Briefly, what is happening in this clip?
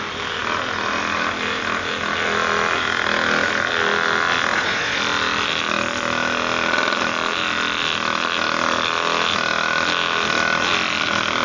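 Handheld percussion massage gun running, its motor and hammering head making a steady buzz against the leg. The buzz swells and wavers in loudness as the head is pressed into and moved around the knee.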